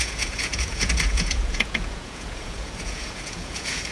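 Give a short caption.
Duck quacking.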